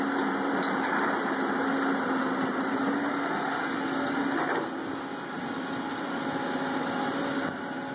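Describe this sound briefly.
Diesel engine and hydraulics of a Hyundai 210 crawler excavator running steadily under working load as it digs and loads sand, the engine note dipping slightly a few times. A few short sharp knocks sound over it.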